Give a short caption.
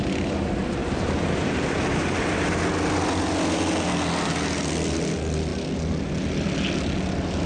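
A small pack of two-stroke racing kart engines buzzing round the circuit, the pitch rising and falling as they brake and accelerate through the corners. It swells louder several times as karts pass nearer.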